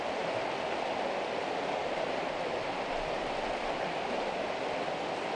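Fast-flowing moorland river rushing over rocks and boulders: a steady, even rush of white water.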